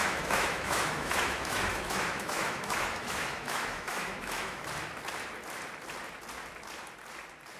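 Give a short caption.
Concert hall audience applauding.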